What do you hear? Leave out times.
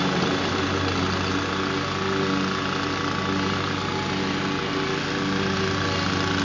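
Toro Z Master zero-turn riding mower running while cutting grass: a steady engine drone with blade-deck noise.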